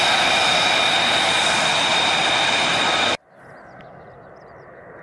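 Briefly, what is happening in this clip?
F-35B Lightning II's F135 turbofan running at taxi: a loud, steady jet whine with several high tones held over a broad rush.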